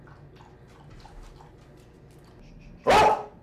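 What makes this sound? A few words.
dog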